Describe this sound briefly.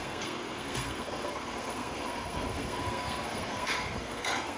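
Bolts on an engine block being worked with a long-handled socket wrench.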